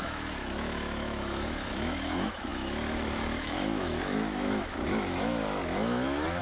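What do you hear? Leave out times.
Dirt bike engine revving hard while struggling through deep, wet mud.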